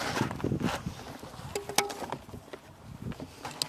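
Soft steps and light scattered clicks on a clay court over a quiet outdoor background. A brief low tone comes near the middle and a short high chirp near the end.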